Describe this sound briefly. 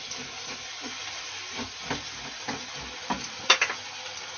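Eggplant, potato and soya chunks sizzling in spiced masala in a kadhai with a little water just added, while a wooden spatula stirs them.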